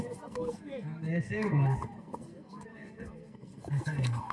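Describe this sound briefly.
Men's voices shouting and calling out in short bursts during a kabaddi raid, with a few short knocks among them.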